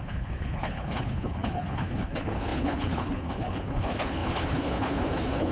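Passenger train running along the track: a steady low rumble with irregular clicks of the wheels over rail joints, growing somewhat louder about three and a half seconds in.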